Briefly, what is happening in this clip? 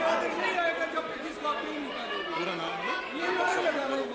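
Many people talking at once: overlapping chatter of assembly members, with no single voice standing out.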